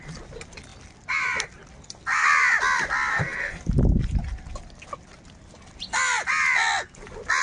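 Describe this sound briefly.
A flock of house crows cawing.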